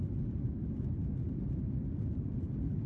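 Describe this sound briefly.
Boeing 737-900 cabin noise: the CFM56-7B jet engines and the airframe making a steady low rumble heard inside the cabin while the plane taxis on the ground, with no spool-up of the engines.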